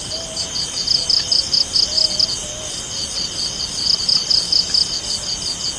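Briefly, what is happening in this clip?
Night insect chorus of crickets.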